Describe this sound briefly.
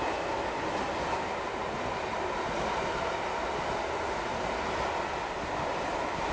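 Container freight train approaching and passing close by.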